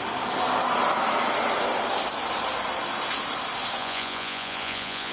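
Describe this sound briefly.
CNC vertical milling machine cutting a part under flood coolant: a steady splashing hiss of coolant spray over the running spindle and cut.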